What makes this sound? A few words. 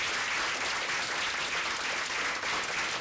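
applause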